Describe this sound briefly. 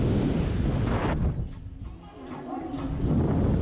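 Wind buffeting the microphone of a camera mounted on a slingshot ride capsule as it swings through the air.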